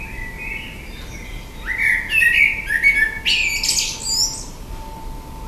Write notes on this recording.
amsel, blackbird, vogelweide, waltherpark, st. Nikolaus, mariahilf, innsbruck, stadtpotentiale 2017, bird lab, mapping waltherpark realities, kulturverein vogelweide